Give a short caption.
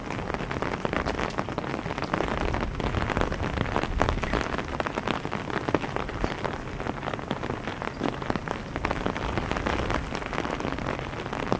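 Steady rain falling on a wet cobblestone street, a continuous hiss thick with close individual drips and splashes.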